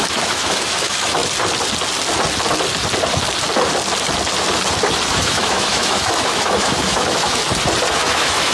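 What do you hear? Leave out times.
Heavy rain pouring down steadily, loud, with a dense patter of drops landing close to the microphone.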